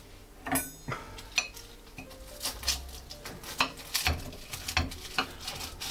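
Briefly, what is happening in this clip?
A table knife and fork cutting through a flaky puff-pastry pasty on a ceramic plate: irregular clicks and scrapes of the cutlery against the plate.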